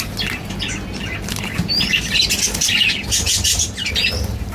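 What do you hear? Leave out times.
Plastic and foil candy-bar wrappers crinkling and rustling as they are handled and torn open, in irregular bursts of crackle.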